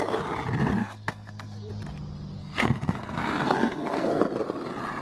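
Skateboard wheels rolling over rough concrete: a steady rumbling noise, with a sharp clack of the board about two and a half seconds in.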